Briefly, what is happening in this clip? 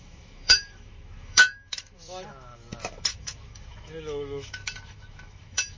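Hand hammer striking a red-hot leaf-spring kukri blade on the anvil: about ten irregular blows, some light taps and some heavy ones that ring with a metallic clink.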